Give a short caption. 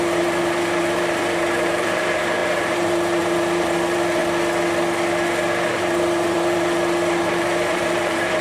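Small animal-feed pellet mill driven by an electric motor, running steadily as feed is poured into its hopper.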